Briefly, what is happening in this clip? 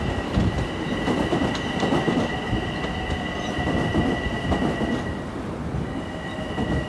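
Long Island Rail Road electric multiple-unit train passing through the station, its wheels clattering in a loose rhythm over the rail joints.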